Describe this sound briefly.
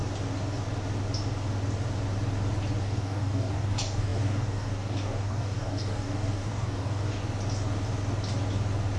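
Cooking at the stove: pans and utensils clinking now and then over a steady low hum.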